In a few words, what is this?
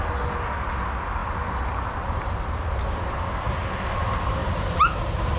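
dog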